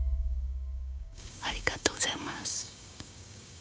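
The accompaniment's final low note fades away, and about a second and a half in the singer gives a brief, soft whisper close to the studio microphone. Only faint room tone follows.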